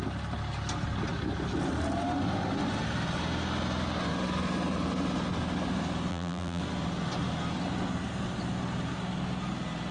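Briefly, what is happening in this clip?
John Deere 5210's three-cylinder diesel engine running hard under load as the tractor strains to pull a stuck, loaded trolley out of soft dirt. The engine note swells and eases several times.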